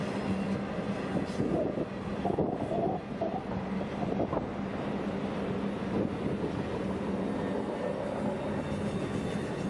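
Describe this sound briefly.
Intermodal freight cars, double-stack container wells and trailers on flatcars, rolling past steadily. The wheels and cars keep up a continuous rumble and clatter on the rails.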